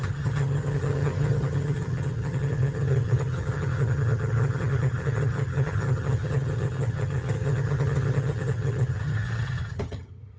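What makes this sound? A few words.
snowmobile engine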